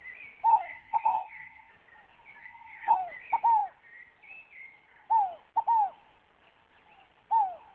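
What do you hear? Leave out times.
Scaled dove (fogo-apagou) cooing.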